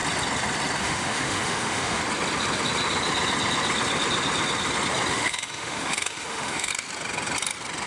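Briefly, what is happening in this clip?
Vintage tractor engine running steadily.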